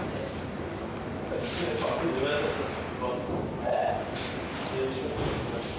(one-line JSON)
{"title": "Restaurant scolaire, collège de Saint-Estève, Pyrénées-Orientales, France - Restaurant scolaire, nettoyage", "date": "2011-02-17 15:00:00", "description": "Dans la cantine.\nÀ l'heure où finit le nettoyage.\nPreneur de son : Nabil.", "latitude": "42.71", "longitude": "2.84", "altitude": "51", "timezone": "Europe/Paris"}